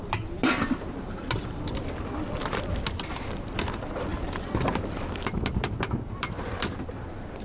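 Aluminium pots and utensils clanking: a stockpot lid being lifted and a wire mesh strainer knocking and scraping against the pot, with a quick run of sharp metal clicks in the second half.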